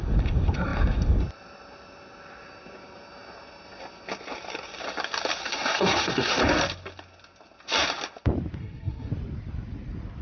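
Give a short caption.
Wind buffeting the microphone in low, rumbling gusts, broken by a few loud sudden noises.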